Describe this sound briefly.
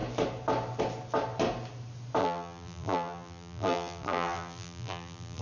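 Teppanyaki shakers being flipped and knocked against each other and tapped in a juggling routine: irregular sharp clacks, a few with a short ringing, over a steady low hum.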